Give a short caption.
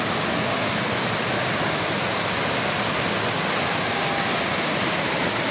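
Steady rushing of water from a rocky stream and waterfall, even and unbroken.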